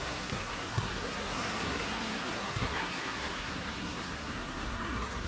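Small waves lapping and washing onto a sandy beach, a steady, even surf with a low rumble underneath.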